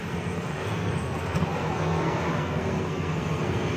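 Gas welding torch flame burning steadily while a steel exhaust muffler pipe is welded: a constant hiss with a low rumble underneath.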